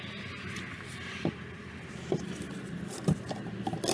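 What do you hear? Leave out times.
Handling noises in a car interior.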